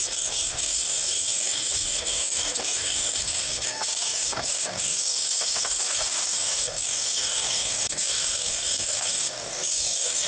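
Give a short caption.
Electric arc welding on steel square tubing: the crackling hiss of the arc as tack welds are laid. It stops and restarts several times with short pauses between welds.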